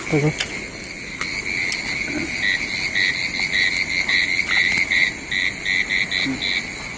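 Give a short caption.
A dense chorus of frogs calling in rapid, pulsed trains of notes, going on without a break.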